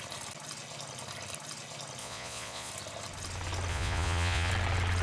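Water trickling softly in the aquarium. About three seconds in, the small electric motor that turns the model helicopter's rotor starts up, running as a loud steady low hum with a rapid chopping pulse.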